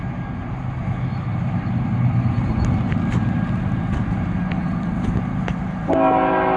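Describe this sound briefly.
CSX GE diesel locomotives, an ET44AH and an ES44AH, approaching with a low rumble that grows louder over a steady hiss.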